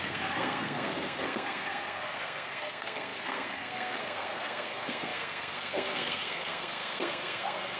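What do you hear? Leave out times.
Montaz Mautino basket lift running into a station, heard from inside a basket.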